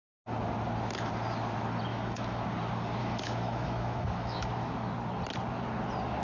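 Outdoor field ambience with a steady low hum that cuts in abruptly about half a second in, with a few sharp clicks and a dull thump about four seconds in as a softball is fielded into a leather glove. Faint short high chirps are scattered through it.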